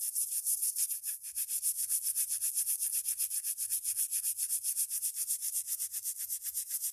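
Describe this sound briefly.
Stiff brush scrubbing rapidly back and forth over a wet, rusty pocket knife blade, scouring off rust and dirt in soapy water.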